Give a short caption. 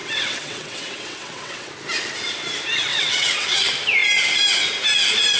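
Birds calling in woodland.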